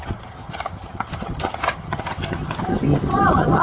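Hoofbeats of a horse cantering on a sand arena, a run of short, sharp strikes. Near the end a high-pitched voice rises and falls over them.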